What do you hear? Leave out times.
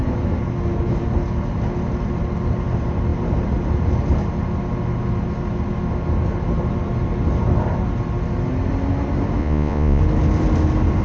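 A passenger train running along the line, heard from aboard: a steady rumble of wheels on track, with faint whining tones that now and then slowly rise and fall.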